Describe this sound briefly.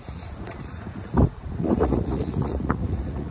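A plastic Bissell upright vacuum cleaner being smashed.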